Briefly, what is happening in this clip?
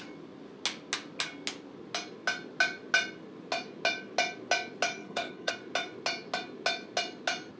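Blacksmith's hand hammer striking hot steel on an anvil horn.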